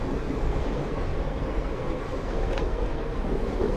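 Steady low hum and water rush from a running reef aquarium's pumps and circulating water.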